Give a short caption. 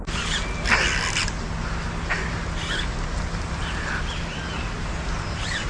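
Low rumble of wind and handling noise on a camera microphone, with a hooked fish splashing and thrashing at the water's surface.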